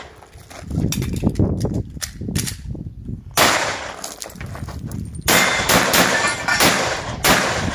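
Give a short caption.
Pistol fired in quick strings of shots with short pauses between strings, during a timed practical-shooting (IPSC-style) stage; each shot is sharp with a brief ring after it.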